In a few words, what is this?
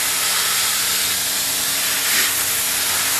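pressure washer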